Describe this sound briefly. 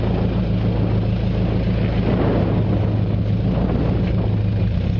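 Toyota Prado 150 SWB diesel engine idling through a TaipanXP 3-inch aftermarket exhaust with a Vortex muffler and rear resonator, with wind buffeting the microphone.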